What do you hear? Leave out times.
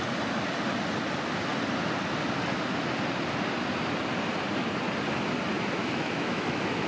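Water pouring over a row of low travertine cascades into a fast stream, swollen by heavy rain: a loud, steady rush of white water.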